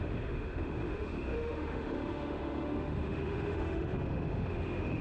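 Scooter engine running steadily under way, with wind rushing over the microphone.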